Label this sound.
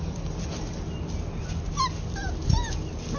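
puppy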